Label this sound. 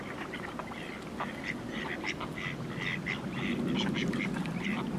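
duck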